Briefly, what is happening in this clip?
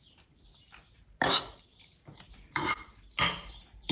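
Cutlery clinking against a plate while eating, about eight sharp separate clinks with quiet stretches between them.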